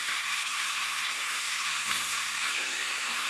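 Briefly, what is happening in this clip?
Battery-powered Thomas & Friends toy engines running on plastic track: a steady high whir from their small motors and wheels, with a few light clicks and knocks.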